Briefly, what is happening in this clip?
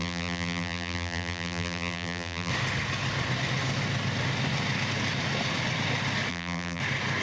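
Diesel-hauled freight train running past, with a steady engine hum under the noise of the wagons rolling on the rails.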